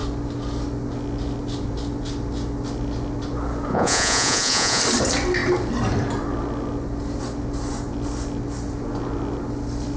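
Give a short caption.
Double-edge safety razor, a Merkur 34C, scraping through lathered stubble in short, faint, repeated strokes on a third, against-the-grain pass.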